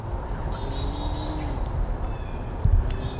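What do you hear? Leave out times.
Small songbirds singing in the woods.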